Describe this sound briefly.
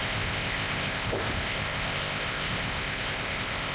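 Large band sawmill running steadily, its band blade sawing through a big log with a continuous low hum and hiss.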